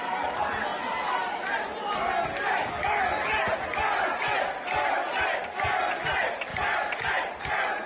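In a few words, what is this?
crowd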